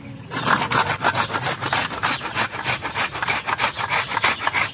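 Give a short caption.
Carrots being grated on a flat metal hand grater.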